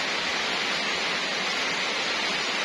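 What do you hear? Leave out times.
Heavy rain falling, a steady even hiss of downpour with no break.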